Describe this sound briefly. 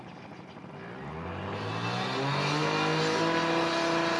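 A motor engine revs up.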